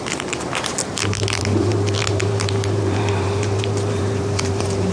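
Folded paper crinkling and crackling between the fingers as the paper strip is tucked into a triangle pocket, a quick run of small crackles in the first couple of seconds, then sparser. A low steady hum starts about a second in.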